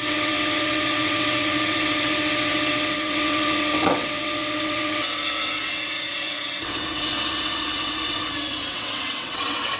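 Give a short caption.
A few clicks and knocks of wood being handled.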